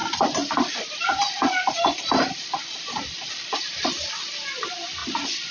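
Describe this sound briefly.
Pork hocks sautéing in a metal wok with a steady sizzle, while metal tongs turn the pieces with frequent irregular clicks, knocks and scrapes against the wok.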